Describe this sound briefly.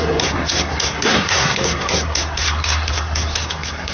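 Close-miked eating: chewing and mouth sounds with many small crisp clicks and rubbing noises, over a steady low hum.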